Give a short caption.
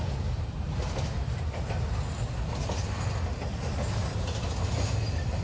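Freight train rolling past with a steady heavy rumble, its wheels clicking over the rail joints.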